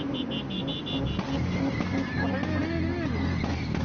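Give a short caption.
Pickup trucks spinning donuts and drifting: tyres squealing in long wavering screeches over engines held at high revs.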